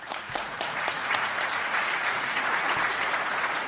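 Audience applauding, beginning with a few separate claps and quickly filling out into steady applause.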